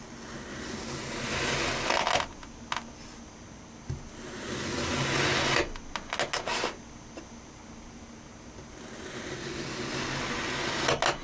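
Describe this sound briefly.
A knife blade slicing down through a packed block of kinetic sand, three slow cuts: each a grainy crunch that grows louder and ends in a few sharp clicks.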